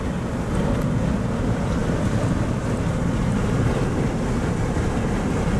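Typhoon-driven waves breaking over a lakeside seawall and gusting wind, heard from inside a car as a steady, dense rumble.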